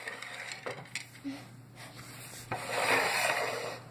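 Light handling clicks and taps as a jelly bean is picked up, then about a second of rushing breath noise near the end as the bean is sniffed up close.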